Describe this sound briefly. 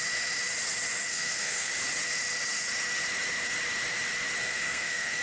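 Sandblasting cabinet gun blasting aluminum oxide grit against sheet-metal parts.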